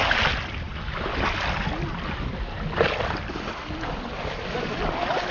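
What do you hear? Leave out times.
Water sloshing and splashing in irregular surges over a low rumble of wind on the microphone.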